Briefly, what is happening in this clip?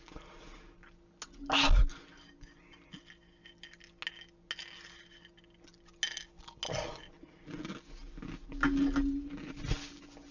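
Light clinks of a bowl and small rustles as the last of a bowl of Flamin' Hot Cheetos is handled.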